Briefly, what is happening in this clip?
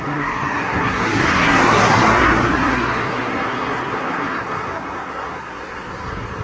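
A car driving past on the street.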